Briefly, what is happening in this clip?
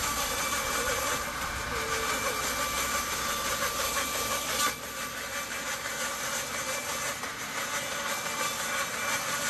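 Vintage 1938 vertical band sawmill running, its blade ripping lengthwise through a log as the carriage feeds it.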